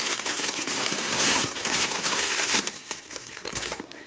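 A bag of brass lock cylinders, padlocks and keys being emptied onto carpet: the metal pieces clink and clatter against each other while the bag crinkles. The clatter is dense for about three seconds, then thins to a few scattered clinks.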